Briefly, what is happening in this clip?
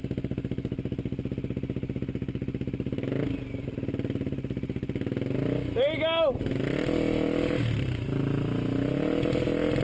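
Dirt bike engines on a steep rocky trail climb, first heard up close, revving up and down repeatedly under constant throttle changes.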